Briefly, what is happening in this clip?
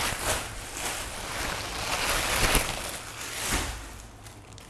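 Clear plastic bags crinkling and rustling as shoes are handled and pushed into and pulled out of them.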